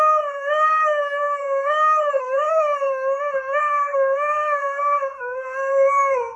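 Husky howling: one long, wavering howl that slides up and down in pitch, then drops and fades out about a second before the end.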